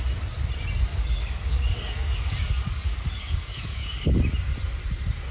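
Wind buffeting the microphone in an uneven low rumble, with small birds chirping faintly and one brief thump about three-quarters of the way through.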